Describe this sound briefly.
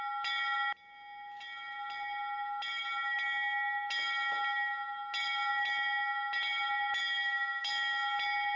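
Small bell hung on a frame, rung by pulling its chain.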